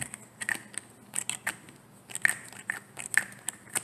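Fingernails tapping and clicking on a plastic bottle: an irregular run of sharp, crisp clicks, about three or four a second.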